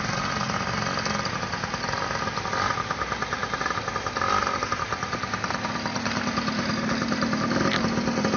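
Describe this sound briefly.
Engine of a small children's dirt bike running steadily while ridden, heard from a distance.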